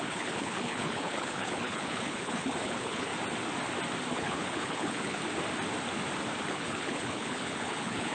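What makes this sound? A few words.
river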